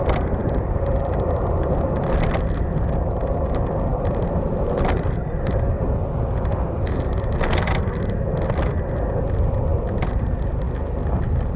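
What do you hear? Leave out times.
Yamaha XMAX scooter's single-cylinder engine running at a steady cruising pace, with tyre and road noise and a scattering of short clicks.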